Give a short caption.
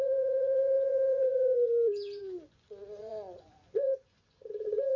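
Barbary dove (puter pelung) cooing.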